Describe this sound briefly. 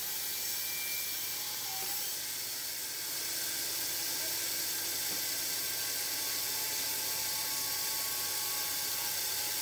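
Sawmill bandsaw running and sawing lengthwise through a large log.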